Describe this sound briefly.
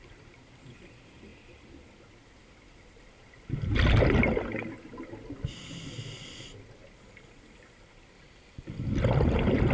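Scuba diver breathing through a regulator underwater: a short hiss on each inhale and a rush of exhaled bubbles on each exhale.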